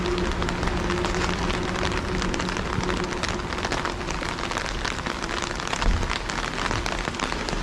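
Steady rain falling, an even hiss with many close, sharp drop hits pattering throughout.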